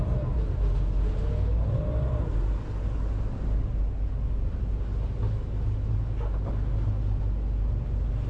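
Wind buffeting the microphone on an open fishing boat at sea, with a steady low rumble and the wash of water. A faint wavering tone rises and falls in the first two seconds or so.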